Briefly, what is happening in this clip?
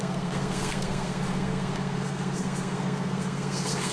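A steady low hum with scattered light clicks and taps over it.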